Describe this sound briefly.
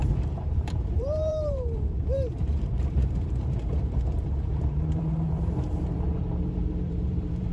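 Pickup truck driving on a gravel road, heard from inside the cab: steady low tyre and road rumble under the exhaust of a Black Widow Venom 250 muffler. The engine note rises and settles back a few times as the throttle changes.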